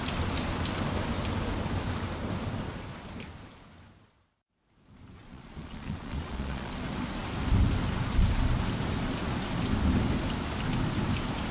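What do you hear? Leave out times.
Steady heavy rain pouring.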